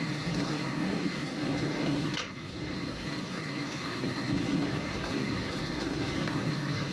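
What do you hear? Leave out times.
Kitchen tap running water into a sink, a steady rush, with several sharp knocks from handling.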